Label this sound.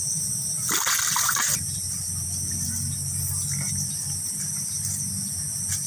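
washing water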